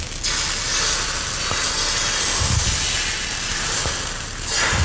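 Runny pancake batter sizzling as it is squeezed from a squeeze bottle onto a hot griddle, a steady hiss that comes in under half a second in and fades near the end.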